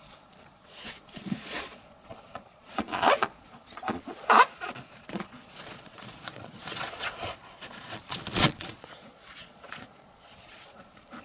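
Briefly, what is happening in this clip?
Foil-faced butyl sound-deadening mat (Kilmat) crinkling and rustling as it is pressed and smoothed down by hand.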